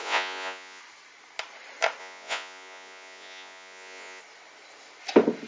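Scattered small clicks and rustling from handling small tools and parts while searching for a screw, with a couple of heavier knocks near the end.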